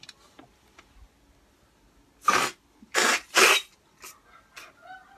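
A sick person coughing three times in quick succession, about halfway through, with a few faint clicks before it.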